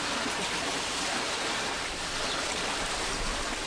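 Steady, even rushing noise of the outdoors, with no distinct events in it.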